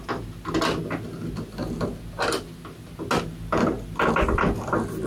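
Hand screwdriver turning a mounting screw that fastens a hard drive into the steel drive bay of a PC case: faint, scattered clicks and scrapes of metal on metal, coming closer together over the last couple of seconds.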